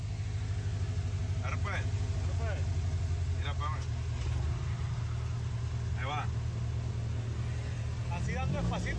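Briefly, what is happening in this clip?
Car engine heard from inside the cabin: a steady drone while cruising.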